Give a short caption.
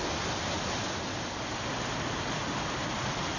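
Flood-swollen creek pouring over rock ledges as a waterfall: a loud, steady rush of churning water, changing a little in tone a few times.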